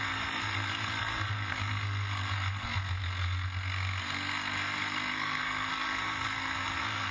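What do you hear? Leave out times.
Racing go-kart's small single-cylinder engine, heard up close from on board at race speed.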